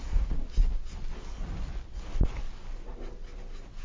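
Paintbrush stroking white paint along the edge of a laser-cut wooden piece: soft, repeated scratchy brushing, with a single sharp knock about two and a half seconds in.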